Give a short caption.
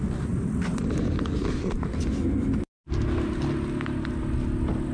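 Motorhome driving on the road: steady engine drone and road rumble.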